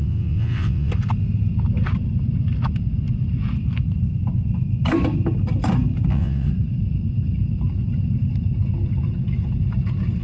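Campfire crackling and popping over a steady low rumble, with two louder pops about four and a half and five and a half seconds in.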